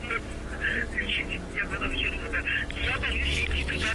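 A faint, thin voice of the other party on a phone call, heard through the handset's speaker. It comes in short broken phrases, squeezed and tinny, and the words can't be made out.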